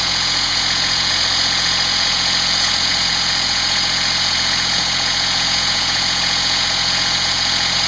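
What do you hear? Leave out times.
Kubota compact tractor's diesel engine idling steadily, with a slow, even pulse in its note.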